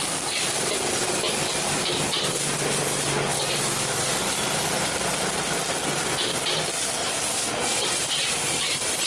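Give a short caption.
Fried rice sizzling in a hot wok as it is stir-fried with a long metal spatula, which scrapes and clinks against the pan now and then over the steady hiss.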